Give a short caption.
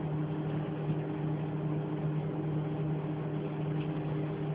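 Microwave oven running with a compact disc inside: a steady electrical hum over the fan's hiss.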